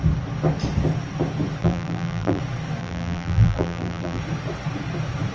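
Steady low room hum with a few soft, scattered knocks and thumps.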